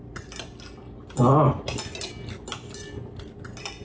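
Spoon and fork clinking and scraping against a plate as food is scooped up, in scattered small clicks. About one and a half seconds in comes a short hum from a man's voice, the loudest sound.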